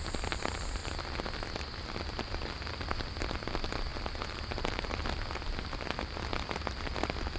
Zhonggua Rd., 桃米里 Puli Township - Walking in the rain
Walking in the rain, The sound of water streams, Traffic Sound, Cicadas cry